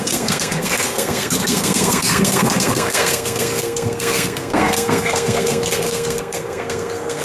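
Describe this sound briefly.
Puppies scampering and playing on a tile floor, with scattered clicks and scuffs.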